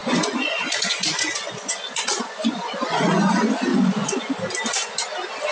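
Scattered small clicks and taps as the circuit-board strip and its connectors are handled and pulled off the edge of an LCD TV panel, with a short stretch of rubbing and handling noise around the middle.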